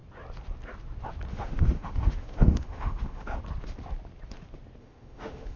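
A dog running, with quick irregular knocks and rattles from its footfalls and the camera strapped to its back, and two heavier thumps about one and a half and two and a half seconds in.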